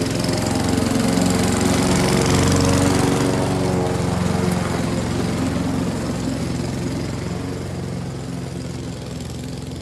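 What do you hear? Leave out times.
Walk-behind gas lawn mower running steadily while cutting grass.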